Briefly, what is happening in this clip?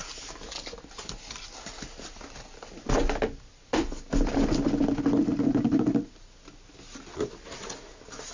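A taped cardboard shipping case being opened by hand: packing tape torn, cardboard flaps rustling, and the small sealed card boxes inside knocked and slid out.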